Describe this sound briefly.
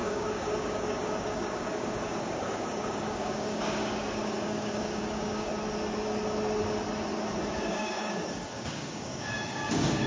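Monarch VLN-14 CNC vertical turning center running: a steady mechanical hum with a constant tone.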